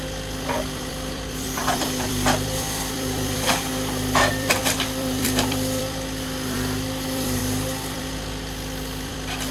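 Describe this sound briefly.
Kubota excavator's diesel engine running steadily under hydraulic load.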